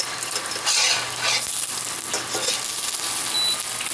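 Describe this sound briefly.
Paratha frying in oil in a black iron wok: a steady sizzle.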